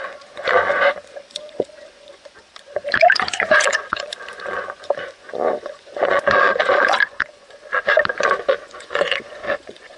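Muffled underwater water noise picked up through an action-camera housing: swishing and gurgling surges every two to three seconds over a faint steady hum.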